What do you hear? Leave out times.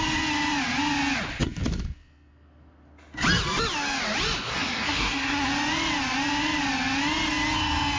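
FPV quadcopter's electric motors and propellers whining, the pitch wavering up and down with the throttle.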